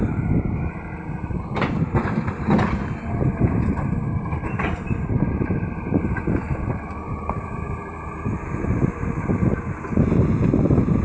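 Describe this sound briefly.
CAT hydraulic crawler excavator's diesel engine running under load as the boom and bucket work, its level rising and falling.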